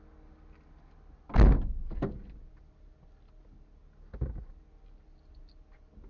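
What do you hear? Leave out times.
Several heavy thuds.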